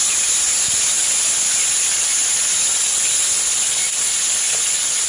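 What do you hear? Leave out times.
Fish curry with greens and chilies sizzling in a hot pan, a steady hiss.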